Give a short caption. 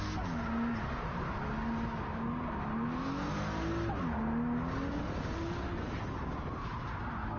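BMW E36 drift car's engine heard from inside the cabin, revving up and down while the tyres squeal as the car slides through corners, the Achilles tyres struggling for grip.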